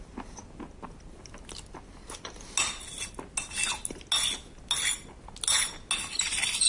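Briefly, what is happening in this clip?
Close-up crunching and chewing of a wet chalk paste, with a metal spoon clinking and scraping in a ceramic bowl.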